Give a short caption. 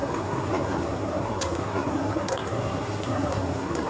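People chewing rice and sweet-and-sour gourami with their mouths close to the microphone, with scattered small smacking clicks over a steady low hum.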